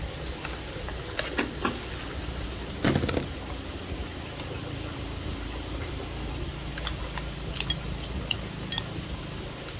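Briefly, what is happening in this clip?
Light clicks and taps from things being handled.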